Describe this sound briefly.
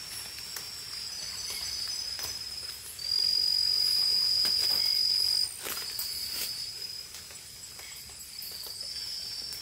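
Insects calling.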